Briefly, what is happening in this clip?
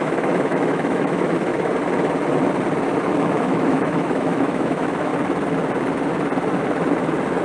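AW101 Merlin rescue helicopter hovering low overhead during a winch hoist, its rotors and engines making a loud steady roar.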